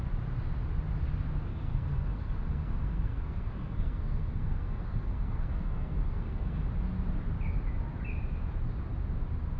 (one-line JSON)
{"title": "成功光影公園, Zhubei City - in the Park", "date": "2017-05-07 13:32:00", "description": "construction sound, Traffic sound, sound of the birds", "latitude": "24.82", "longitude": "121.03", "altitude": "35", "timezone": "Asia/Taipei"}